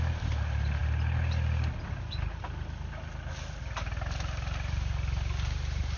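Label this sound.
tractor engine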